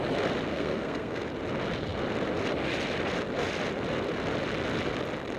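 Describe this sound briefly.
Wind rushing over a skier's camera microphone during a fast downhill run, mixed with the skis sliding through snow.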